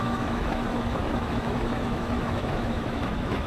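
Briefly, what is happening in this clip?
200cc single-cylinder dual-sport motorcycle cruising on the highway, its engine running at a steady speed under a heavy rush of wind noise.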